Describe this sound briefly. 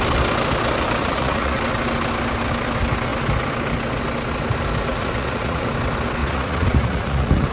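Iveco Trakker 360 concrete mixer truck's diesel engine idling steadily.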